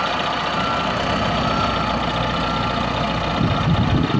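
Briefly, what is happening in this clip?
John Deere 310J backhoe's four-cylinder diesel running.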